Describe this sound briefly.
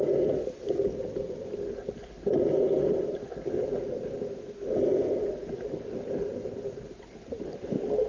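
Muffled underwater sound picked up by a camera in its housing: irregular gurgling and sloshing of river water with scattered knocks and clicks as a diver moves through water plants and handles his gear.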